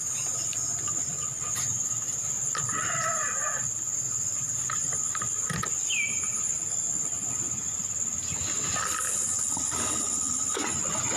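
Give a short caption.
Steady, high-pitched drone of an insect chorus. Scattered sharp clicks and knocks sound over it.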